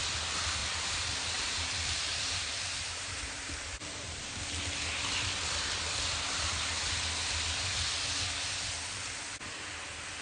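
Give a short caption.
An N scale Kato Amfleet train running on plastic Unitrack, its wheels rolling with a steady hiss over a faint low motor hum. The sound swells and fades as the train passes again and again, with abrupt jumps where the footage is cut.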